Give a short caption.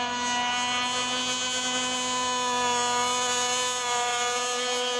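Radio-controlled mono-hull racing boat's motor running flat out at a steady high pitch.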